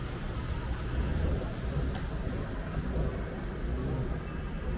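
Busy city street ambience: a steady low rumble of traffic, with faint voices of passers-by.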